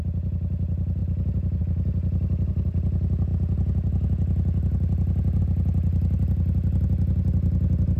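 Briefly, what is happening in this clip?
Yamaha R7's parallel-twin engine idling steadily through a Yoshimura AT2 full titanium exhaust on its first start of the day, slowly getting a little louder.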